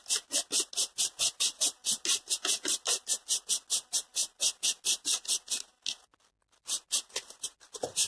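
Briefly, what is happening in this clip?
A small sponge rubbed quickly back and forth, dabbing red paint onto a fringed EVA foam strip on paper.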